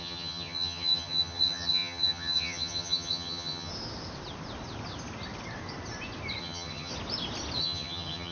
Piirimäe, Farm, Estonia - herd of cows in the early morning
With the green grass coming up quickly the nearby farm operation released their cows this week, introducing a new dynamic to the local soundscape.
Põlva maakond, Eesti, 16 May 2022